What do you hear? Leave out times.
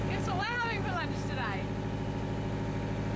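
A sailboat's inboard engine running steadily under way, a constant unchanging drone heard inside the cabin, with a few short bits of a woman's voice over it.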